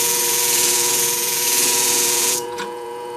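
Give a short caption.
A hair-shear blade being ground on the spinning abrasive disc of a benchtop flat-hone sharpening machine, rocked against it with a steady grinding hiss over the motor's hum.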